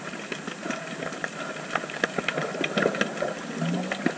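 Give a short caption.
Underwater ambience at a rocky reef: a constant, irregular crackle of sharp clicks and pops.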